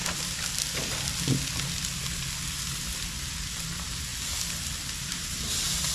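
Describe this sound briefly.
Blackened black drum fillets sizzling steadily on foil over a gas grill, with faint clicks and scrapes of metal tongs as the fillets are turned.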